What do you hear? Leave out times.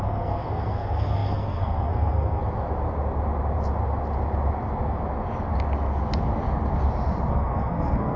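Steady outdoor rumble of distant road traffic, mixed with wind buffeting the microphone.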